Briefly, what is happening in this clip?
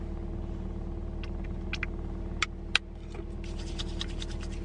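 Steady low hum of a car idling, heard from inside the cabin. Over it come a few sharp clicks from a hand-sanitizer bottle.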